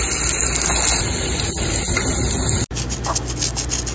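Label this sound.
frying oil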